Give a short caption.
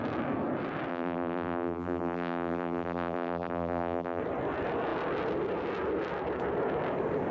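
F-15 fighter's twin turbofan engines, a loud steady jet roar as the aircraft flies its display overhead. The tone sweeps and shifts as the jet moves across the sky.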